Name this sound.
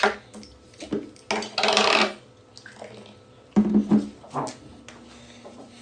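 blender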